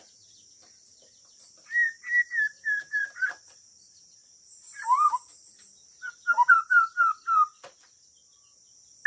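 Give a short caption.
Bornean shama (murai batu Borneo) singing in four bursts of quick, varied whistled phrases.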